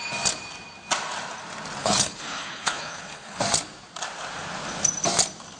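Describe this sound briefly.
Self-adhesive labeling machine running, with a steady clatter of sharp clicks and knocks.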